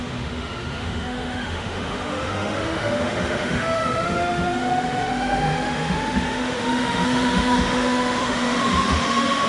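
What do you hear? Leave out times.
Regional electric multiple unit accelerating past on the track, its traction motors giving a whine that climbs steadily in pitch over a steady low hum. It grows louder as the train comes close.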